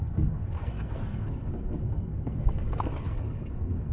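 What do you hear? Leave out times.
Wind buffeting the microphone over water splashing against a small boat's hull, with a few faint clicks.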